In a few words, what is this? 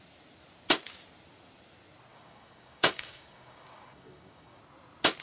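air rifle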